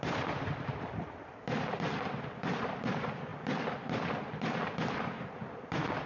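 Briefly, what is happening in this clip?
Daytime fireworks display.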